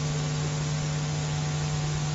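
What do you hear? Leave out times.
A faint, steady low hum with a light hiss under it, with no other sound.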